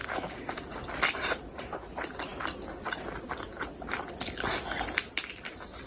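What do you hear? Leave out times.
Close-miked eating: biting meat off a chicken drumstick in curry gravy and chewing it with wet, smacking mouth sounds.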